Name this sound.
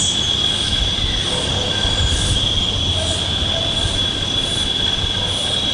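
insect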